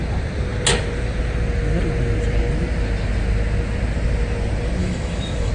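Excavator engine running steadily with a faint constant whine. A single sharp click comes about a second in.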